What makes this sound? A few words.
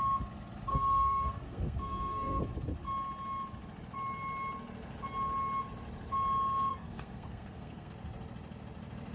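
garbage truck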